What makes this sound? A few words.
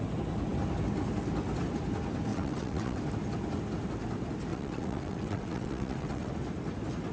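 combine harvester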